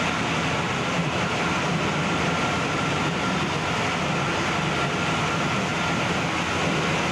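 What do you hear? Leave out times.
Motor-driven grinding machine running steadily: a constant loud mechanical noise with a low hum and a thin steady whine.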